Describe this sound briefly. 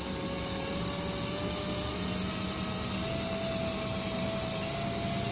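Lego Technic V16 engine model and gearbox driven by a small electric motor, starting suddenly and running with a busy mechanical clatter of plastic parts.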